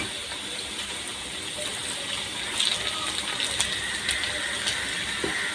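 Oil sizzling steadily around cabbage pakoras deep-frying in a kadhai, with a few light knocks of a slotted spoon as the fritters are turned.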